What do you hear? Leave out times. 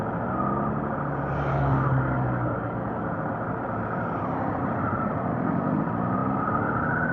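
Harley-Davidson Sportster's V-twin engine running at low road speed on a test ride.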